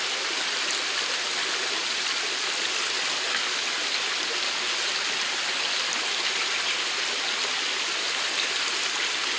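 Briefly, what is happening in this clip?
Mountain stream running steadily.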